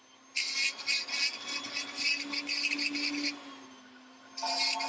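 A diamond setter's tool working a ring held in a setting block: two stretches of rapid, scratchy metallic strokes with a short pause in between, over a steady low hum.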